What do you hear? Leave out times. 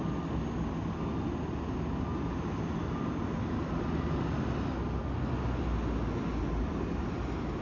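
Fire engine's diesel engine running steadily as the truck manoeuvres.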